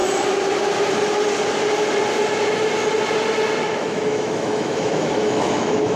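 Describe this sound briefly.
Metro train's traction motors whining as it pulls out of the station.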